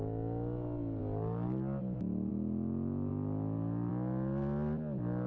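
2016 Yamaha FZ-07's parallel-twin engine accelerating hard through the gears. The front wheel is up in a wheelie at the start. The engine pitch climbs, then drops at upshifts about one, two and five seconds in, and holds steadier near the end.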